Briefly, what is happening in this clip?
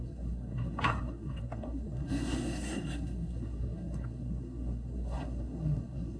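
Chef's knife slicing green onions on a wooden cutting board: a few soft, scattered cuts.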